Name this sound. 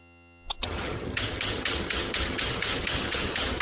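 gas stove igniter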